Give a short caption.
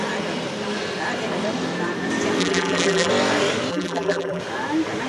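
A motor vehicle engine running steadily, with a person's voice over it.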